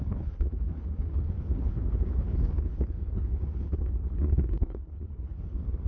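Wind buffeting a bike-mounted camera's microphone as a road bike rolls at about 40 km/h, a steady low rumble with a few faint knocks. It eases briefly about four and a half seconds in.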